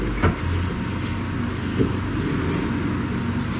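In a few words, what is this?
CNC mill motor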